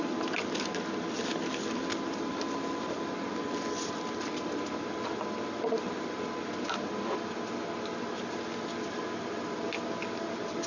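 A paintbrush working wet epoxy into fiberglass cloth on a wooden centerboard: soft wet squishing and dabbing, with a few sharp clicks, over a steady background hum.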